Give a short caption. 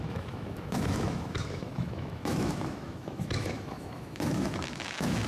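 Aerial firework shells bursting.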